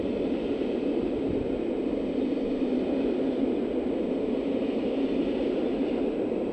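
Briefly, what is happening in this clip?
SNCB passenger train's coaches running past on the rails, a steady rumble of wheels on track.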